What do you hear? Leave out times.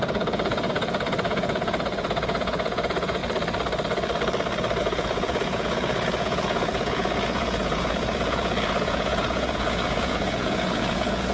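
Mil Mi-17 transport helicopter's twin turbine engines and rotors running loud and steady as it comes in and lands.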